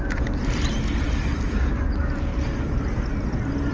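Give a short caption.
Steady low rumble of wind and water, with birds calling now and then from the mangroves.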